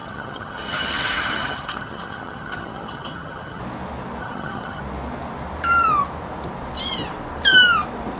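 Bengal kitten giving three short, high-pitched mews, each falling in pitch, the last the loudest. A soft rustle comes about half a second in.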